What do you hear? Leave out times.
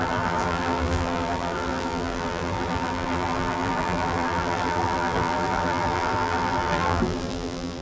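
Clausing-Metosa C1745LC engine lathe running under power cross feed, a steady gear whine over a mechanical hum.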